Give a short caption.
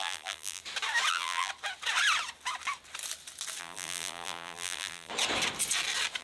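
Plastic film crinkling and tape being pulled off the roll in irregular ripping strokes, some with a squeak, as a horse's hoof is wrapped.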